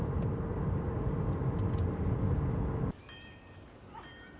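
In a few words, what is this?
level crossing bell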